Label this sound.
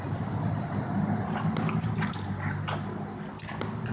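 model airplane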